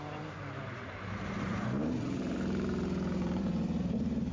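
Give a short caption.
Classic car engines revving hard as the cars pull away one after another, the pitch climbing and dropping back again and again with each blip and gear change. In the later part a steadier, rougher engine note.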